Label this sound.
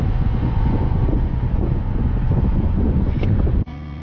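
tractor engine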